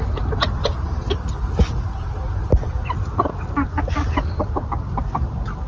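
Backyard hens clucking in short, scattered notes, with one sharp knock a little under two and a half seconds in.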